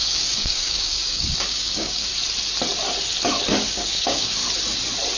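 Ginger-garlic paste sizzling steadily in hot oil in an aluminium kadai, with a few short scrapes of a slotted metal spoon against the pan.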